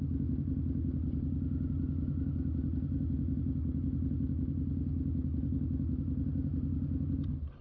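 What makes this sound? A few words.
motorcycle exhaust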